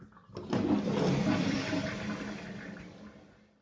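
Japanese toilet flushed on the large (大) setting: a sharp click of the flush lever about 0.5 seconds in, then water rushing through the bowl, fading away near the end.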